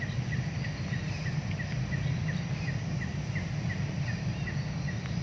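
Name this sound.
bird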